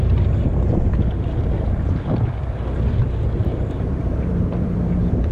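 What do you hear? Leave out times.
Steady low drone of a sportfishing boat's engine, with wind buffeting the microphone.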